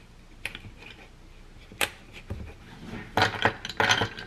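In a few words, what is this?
ice in glass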